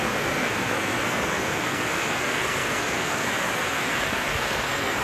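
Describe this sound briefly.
Steady rushing noise of wind blowing across the microphone, mixed with surf washing onto a sandy beach.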